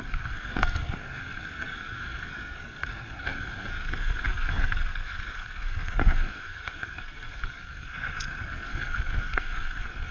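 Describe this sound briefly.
Giant Trance 29 full-suspension mountain bike descending a dirt trail at speed: tyres rumbling over the dirt, with repeated knocks and rattles as it hits bumps and wind gusting over the microphone. A steady high-pitched whir runs under it all.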